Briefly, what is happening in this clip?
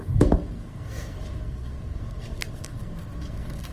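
Light handling sounds as a glitter-paper pillow box and lace are pressed together by hand: faint scattered clicks and crinkles. One sharp knock.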